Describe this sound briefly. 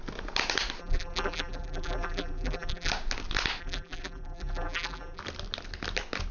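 Stiff plastic pouch of superabsorbent polymer powder crinkling as it is handled, with dense crackles throughout.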